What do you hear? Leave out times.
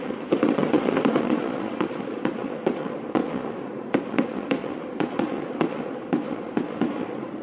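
Fireworks display.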